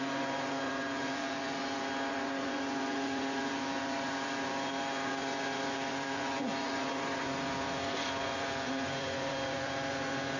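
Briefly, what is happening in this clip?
A steady hum at one unchanging pitch.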